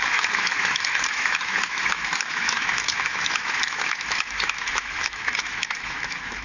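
A large bullring crowd applauding, a dense sustained clapping that dies away near the end.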